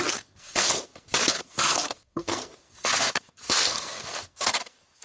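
Metal-bladed snow shovel scraping and scooping snow off pond ice in quick repeated strokes, about two a second, stopping about five seconds in.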